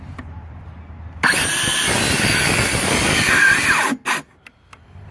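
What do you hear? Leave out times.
Craftsman C3 19.2-volt cordless 5½-inch trim saw with an Admiral blade cutting through an old treated board.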